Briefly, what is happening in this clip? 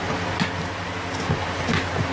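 Irregular sharp taps and knocks on cardboard as a cat shifts and paws about in a cardboard box, over a steady low hum.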